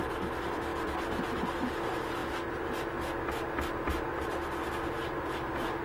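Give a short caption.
A dye-soaked cloth rubbed back and forth over a leather key chain on paper towels, making spells of quick scrubbing strokes, over a steady background hum.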